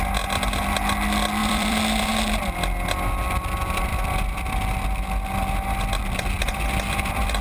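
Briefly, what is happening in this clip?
Caterham 7 race car's engine heard from the open cockpit, running at high revs down a straight.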